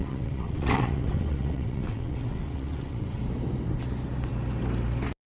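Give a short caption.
Compact excavator's diesel engine running steadily while its arm tears into a timber log house.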